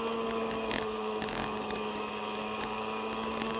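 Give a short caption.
Motorbike engine running at steady road speed.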